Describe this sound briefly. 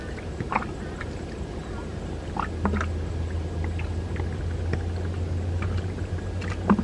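Shallow lake water sloshing and lapping.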